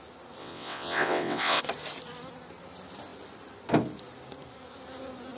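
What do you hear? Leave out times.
Honeybees buzzing at an opened hive, with a few sharp knocks and clacks from the hive parts being lifted and handled.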